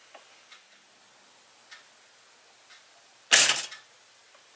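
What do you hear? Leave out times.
Clicks and clatter from a two-slot pop-up toaster as bread is dropped into the slots and the lever is pushed down.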